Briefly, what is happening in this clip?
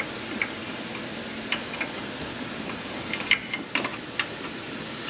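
Scattered light metallic clicks and taps of hand work on a front suspension: shim aligner tabs and nuts being fitted onto mounting studs.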